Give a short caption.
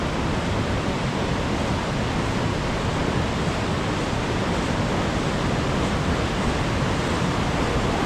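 Waterfall rushing, a steady even roar of falling water with no breaks.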